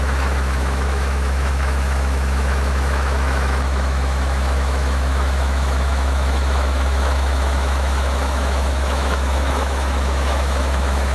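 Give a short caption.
A John Deere tractor's diesel engine runs steadily under the harsh, even scraping of a front-mounted triple steel-wire weed brush working over cobblestones.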